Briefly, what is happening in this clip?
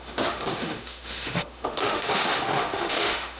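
Cardboard box flaps being pulled open by hand: a run of irregular scrapes, rustles and short knocks of cardboard.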